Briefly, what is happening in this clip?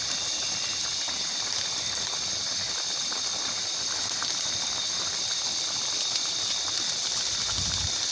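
Mutton karahi gravy sizzling and simmering in a karahi wok: a steady high hiss with faint scattered crackles.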